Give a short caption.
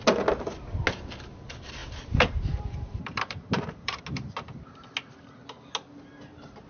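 Plastic push-in retaining clips on a Jeep Wrangler JL's grille being pried out with a screwdriver: a string of irregular sharp clicks and snaps.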